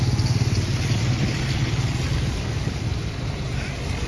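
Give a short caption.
Street traffic: vehicle engines running and passing cars on a wet road, a steady low hum under an even hiss.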